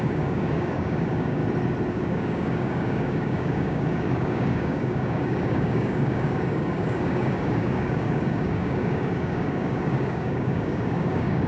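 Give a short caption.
Steady drone of an HGV truck's diesel engine and road noise, heard inside the cab while driving.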